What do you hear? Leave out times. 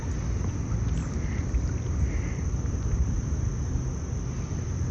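Outdoor ambience: a low, uneven rumble throughout, with a steady high-pitched insect drone above it.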